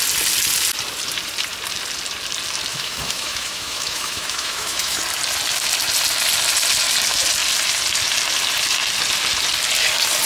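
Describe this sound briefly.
Small bluefish and horse mackerel frying in oil in a pan.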